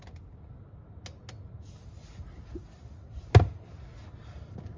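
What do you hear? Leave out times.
Ratchet wrench clicking in short runs while the new transmission oil-pan bolts are tightened to their first 4 Nm stage.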